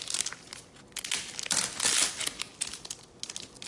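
Foil wrapper of a Topps Star Wars trading card pack crinkling and being torn open by hand, in a run of short crackles that are loudest around the middle.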